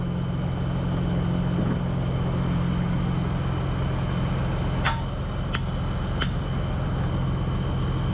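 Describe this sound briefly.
Heavy diesel engine of a Cat 988 wheel loader running steadily.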